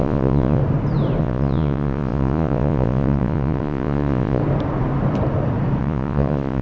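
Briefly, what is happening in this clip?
Heavy low rumble of road traffic crossing the bridge overhead.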